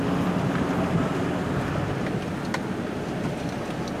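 Steady engine and road noise heard inside a slowly moving car, with one short sharp click near the end of the third second.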